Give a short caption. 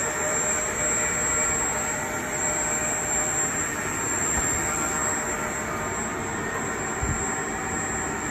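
Steady machinery whir and hum with a constant high-pitched whine, unchanging throughout.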